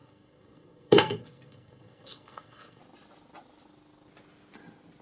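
A round metal cover set down on the workbench with a single sharp clank about a second in, followed by light clicks and taps of the stacked circuit-board assembly being handled.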